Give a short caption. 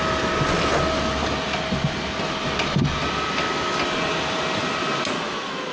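A small electric motor on the kart, likely a fan or pump, whines steadily over a low hum.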